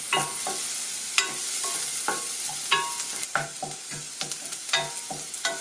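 Chopped red onion sizzling in melted butter in a stainless steel saucepan, sautéing toward golden. A spoon stirs it, scraping and clicking against the pan about once or twice a second.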